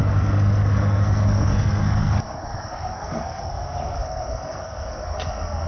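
A steady low engine hum stops abruptly a little over one and a half seconds in. It leaves quieter outdoor ambience with the steady high buzz of insects, such as crickets, and a few light clicks.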